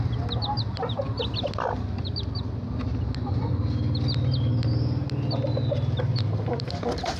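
Bangkok game-fowl chicks peeping, many short high chirps in quick succession, with a few lower clucks from the hen among them.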